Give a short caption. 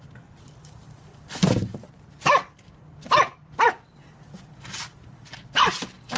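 Toy Manchester Terrier puppy yapping: about eight short, sharp barks at irregular intervals.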